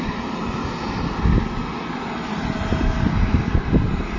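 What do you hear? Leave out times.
Aircraft engine running on an airport apron: a steady hum with a few held tones, under uneven low rumbling.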